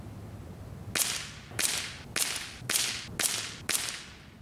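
Six sharp shots from a Crosman 362 .22 multi-pump air rifle, about half a second apart, each with a short fading tail.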